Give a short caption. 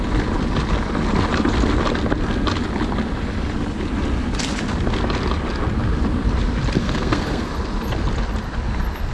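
Cube Stereo Hybrid 140 TM e-mountain bike riding fast down a rough dirt trail: continuous wind buffeting on the microphone and tyre rumble, with frequent knocks and rattles from the bike over bumps.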